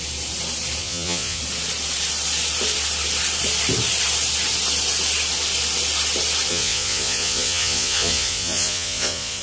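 Green peas and tomato-onion masala sizzling in a kadhai as they are stirred with a metal ladle: a steady frying hiss with scattered scrapes of the ladle against the pan, several in quick succession near the end.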